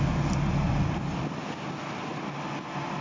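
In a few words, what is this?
ship engine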